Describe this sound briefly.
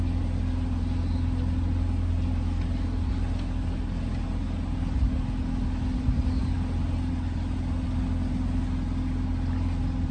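Outboard motor of a flat-bottomed canal tour boat running steadily as the boat cruises: an even, low drone.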